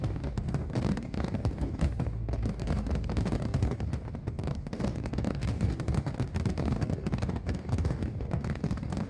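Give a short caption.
Fireworks display going off without a break: a dense run of rapid bangs and crackles over a low rumble.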